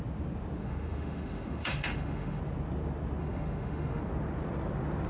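Low, steady rumble of the Red Arrows' BAE Hawk T1 jets flying past in formation, with a sharp double click about one and a half seconds in.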